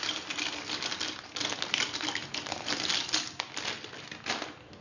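Dry penne pasta tipped into a steel pan of boiling water: a rapid clatter of hard pasta tubes against the metal, dying away about four and a half seconds in.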